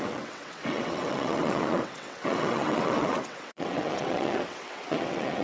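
A person blowing through a blow tube into a wood cooking fire to fan the flames. It comes as a series of breathy rushes, each about a second long, with short breaks for breath between.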